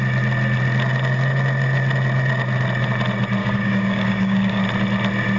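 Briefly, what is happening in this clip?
Motorcycle engine running at track speed.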